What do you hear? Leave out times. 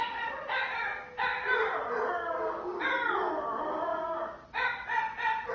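Several dogs howling together, set off by sirens outside. One long wavering howl comes first.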